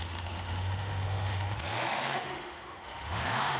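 Monster truck engine running loud and steady, then revving up twice, about one and a half seconds in and again near the end, its pitch climbing with each rev.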